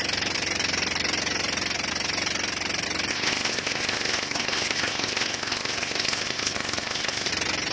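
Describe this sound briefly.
Motor of the boat towing a banana boat, running steadily at speed and heard from on board, with a constant rushing noise of wind and water over it.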